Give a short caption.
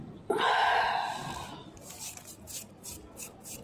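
A hand squeezing and crunching kerosene-damp naphthalene powder in a bowl.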